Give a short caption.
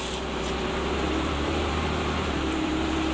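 Fire engine's engine running at a steady speed, a loud continuous drone with a low hum, as when it drives the truck's water pump to feed the hoses.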